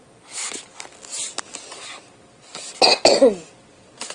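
A short cough about three seconds in, ending in a brief falling voiced sound, after two soft breathy rustles, in a small room.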